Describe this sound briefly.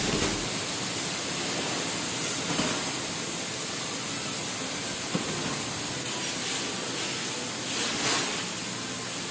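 Water jets spraying hard onto coconuts as they tumble through a stainless-steel washing machine, a steady rushing hiss with a few short knocks.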